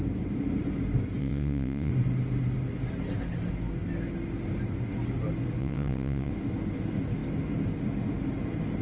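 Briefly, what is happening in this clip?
Cabin noise of a Boeing 737-800 rolling out on the runway after touchdown: a loud rumble of its CFM56 engines and the rolling aircraft.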